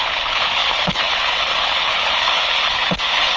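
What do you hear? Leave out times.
Old-radio-style static.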